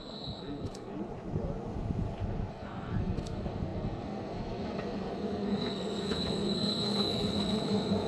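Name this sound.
train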